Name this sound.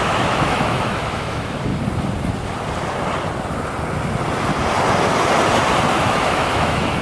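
ocean waves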